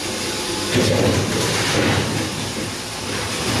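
An automatic 20-litre water-bottle filling and capping machine running with a mechanical rumble and hiss. The noise swells suddenly about a second in and again about two seconds in, as the air-driven machinery works.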